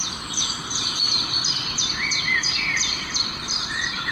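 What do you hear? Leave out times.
Small birds chirping and trilling over a faint steady hiss.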